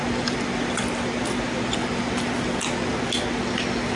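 A person chewing a mouthful of meatball, with scattered small wet mouth clicks and smacks, one a little louder near the end, over a steady low hum.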